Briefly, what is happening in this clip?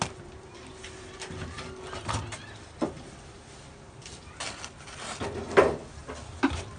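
Scattered light clicks and knocks over low room noise.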